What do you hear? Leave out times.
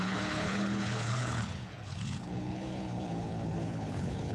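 Off-road vehicle engines revving in the mud.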